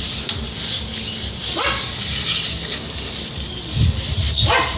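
A dog barking: one bark about two seconds in and a few more near the end. A single sharp click comes about half a second in.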